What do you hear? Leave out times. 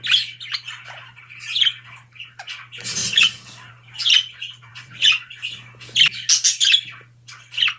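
Budgerigars chattering and warbling, with frequent short, sharp chirps and squawks throughout, over a faint steady low hum.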